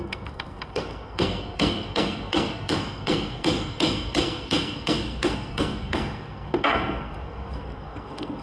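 Hammer striking an old wooden wheelbarrow wheel during a repair: a run of about fifteen quick, even blows, roughly three a second, then one louder blow about six and a half seconds in.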